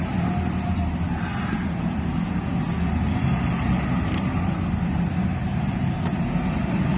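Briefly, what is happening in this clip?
Steady low background rumble, like a motor running, with a few faint clicks.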